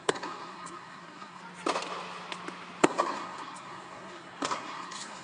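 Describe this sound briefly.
Tennis rally: sharp pops of rackets striking the ball and the ball bouncing on the hard court, about five in all.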